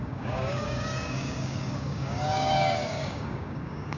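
FPV quadcopter's motors whining as it flies a loop manoeuvre, the pitch swelling and falling twice with the throttle, the second swell the louder.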